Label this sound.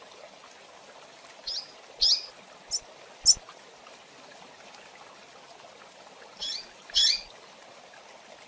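seedeater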